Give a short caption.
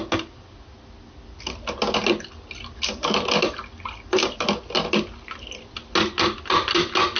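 Irregular light plastic clicks and rattles from the white plastic basket of an ultrasonic cleaner being lifted out of its water tank.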